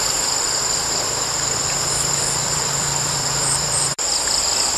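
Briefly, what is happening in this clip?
Steady high-pitched chorus of insects, with a constant hiss beneath.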